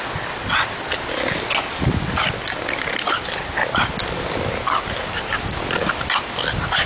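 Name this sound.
dog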